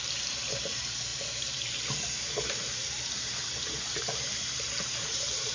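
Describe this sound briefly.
Bathroom sink faucet running steadily, water splashing over a puppy being rinsed by hand in the basin.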